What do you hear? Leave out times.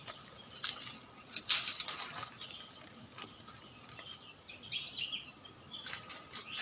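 Branches and leaves rustling and scraping in irregular bursts as a man in rubber boots climbs a tree.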